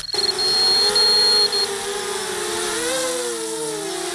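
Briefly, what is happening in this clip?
Electric motors and propellers of a 250-size FPV racing quadcopter whining steadily, the pitch rising and falling with the throttle.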